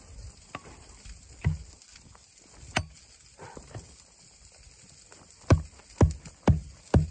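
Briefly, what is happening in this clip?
Small hatchet chopping into a wooden board.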